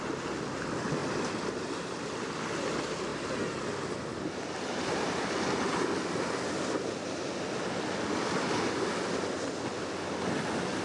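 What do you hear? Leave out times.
Wind buffeting the microphone over choppy river water, a steady rushing wash of wind and waves.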